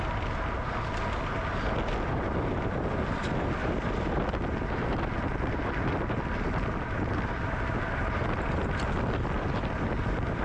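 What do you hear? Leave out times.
Wind rushing over a bike-mounted camera's microphone as a racing bicycle rides at about 25–30 mph.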